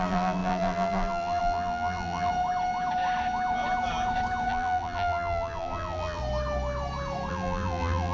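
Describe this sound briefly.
Fire truck siren wailing, its pitch slowly rising and falling with two long dips.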